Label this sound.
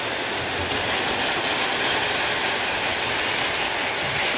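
rushing water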